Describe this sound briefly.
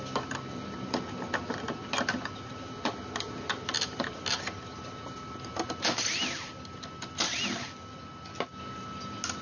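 Scattered clicks and taps of a metal hand tool working on wood.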